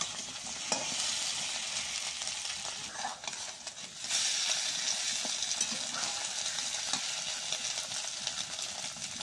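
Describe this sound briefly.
Egg, potato strips and onion sizzling in hot oil in a metal karahi, stirred and scraped with a metal spatula that clicks against the pan.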